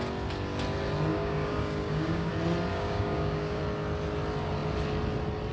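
Car engine held at steady high revs during a burnout, a constant engine note over the rush of the spinning, smoking tyres.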